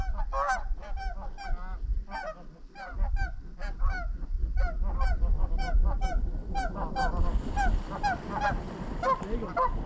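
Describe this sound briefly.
Canada geese honking.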